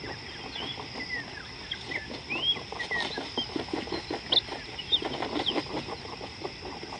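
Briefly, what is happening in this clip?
Wild birds calling.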